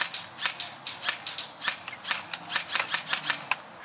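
Scattered airsoft gunfire: irregular sharp snaps, several a second, from more than one gun, with a rapid full-auto burst starting at the very end.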